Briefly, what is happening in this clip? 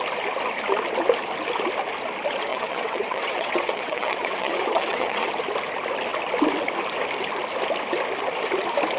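Shallow stream running over stones right at the microphone, a steady rush of water flecked with many tiny splashes.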